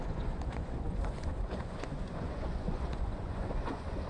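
Wind buffeting the microphone with a steady low rumble over the rush and splash of choppy sea water.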